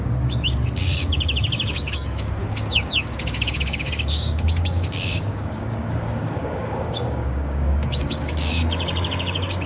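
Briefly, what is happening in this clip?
European goldfinch singing.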